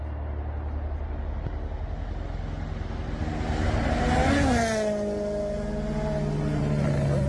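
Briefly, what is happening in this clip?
Rally cars at full throttle on gravel stages, in three clips cut together, their engine notes climbing and dropping through the gears.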